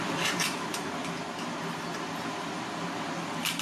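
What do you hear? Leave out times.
Small knife prying open and scraping inside red clam (ark clam) shells, with irregular sharp clicks and clinks of metal on shell over a steady background hiss.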